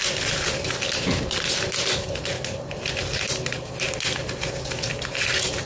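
Paper banknotes rustling and crinkling in the hands as they are leafed through and counted, in short irregular bursts.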